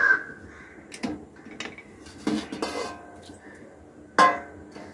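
Metal clicks and clatter of a steel pressure cooker's lid and handles being handled, a few light knocks and one sharp louder click about four seconds in.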